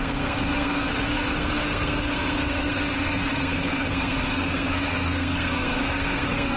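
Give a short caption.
MJX Bugs 3 quadcopter's brushless motors and triblade propellers whining steadily in flight, heard from the camera mounted on the drone, the pitch wavering slightly with throttle.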